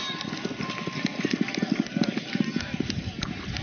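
Hoofbeats of a barrel-racing horse galloping flat out on a sandy dirt arena: a quick, uneven run of dull thuds that is loudest between about one and three seconds in.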